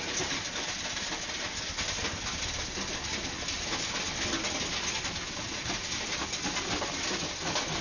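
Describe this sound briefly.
Belt-driven jaw crusher running loaded with rock, a continuous machine din over dense, irregular knocks and cracks of stone being broken in its jaws.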